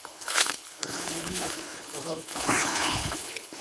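Footsteps on dry leaf litter and the rustle of ferns and brambles being pushed aside while walking through dense undergrowth, loudest near the middle, with brief faint voice sounds in between.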